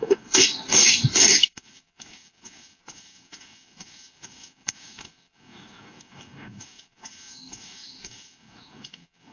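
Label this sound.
hammer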